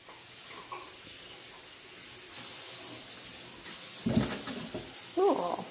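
A steady hiss, with a loud low sound a little past four seconds in and a young pet's short high squeaky cry of two quick notes about five and a half seconds in.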